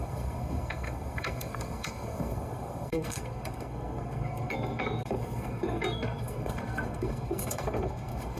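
Scattered metallic clicks and clinks of a hex key, bolts and a metal motorcycle subcage being handled and fitted, with two sharper clicks about one and a half seconds in, over a steady low hum.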